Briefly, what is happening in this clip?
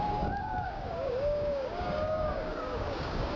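River whitewater rapids rushing steadily around an inflatable raft, with wind buffeting the microphone.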